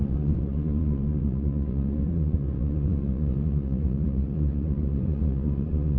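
Airbus A320 on its takeoff roll, heard inside the cabin: jet engines at takeoff thrust and runway rumble make a loud, steady low noise with a faint whine above it.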